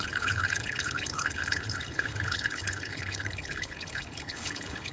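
Residual engine oil dripping into a plastic drain basin after the oil filter has been unscrewed, a quick irregular patter of drops that thins out toward the end.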